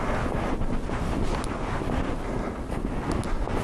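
Boots trudging through deep snow, irregular crunching steps, over a steady low rumble of wind.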